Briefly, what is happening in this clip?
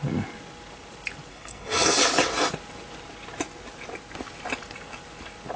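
Eating sounds.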